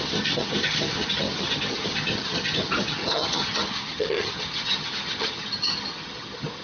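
Stir-fry cooking in a commercial kitchen: a steady hiss of vegetables frying in a wok over a strong gas burner, with metal utensils clanking and knocking against it. A few sharp clanks stand out in the middle and later on, and the hiss dies down near the end.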